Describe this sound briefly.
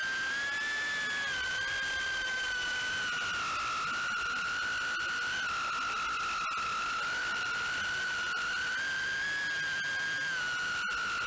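FPV quadcopter's brushless motors and propellers giving a steady high-pitched whine, the pitch wavering up and down as the throttle changes.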